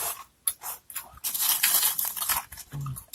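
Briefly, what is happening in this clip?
Dorito tortilla chips rustling and crackling as they are picked out of a pile in a glass bowl, in short bursts with small clicks.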